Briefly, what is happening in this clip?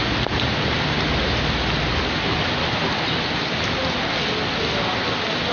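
Steady rain falling on the leaves of a tree and the ground around it.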